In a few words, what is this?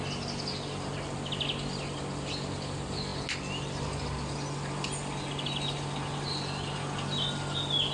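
rooster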